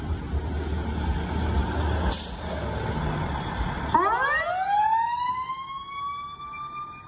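Fire engine's diesel engine running with a low rumble as the rig pulls out, with a short hiss about two seconds in. A little over halfway through, its siren starts low, sweeps up quickly in pitch and then holds high, still creeping upward.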